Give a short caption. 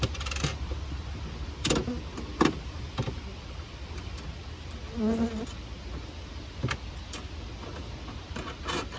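Heavy battery cables with metal ring lugs being handled and fitted.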